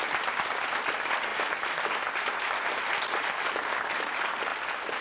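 Audience applauding: many hands clapping in a dense, steady wash that eases off slightly near the end.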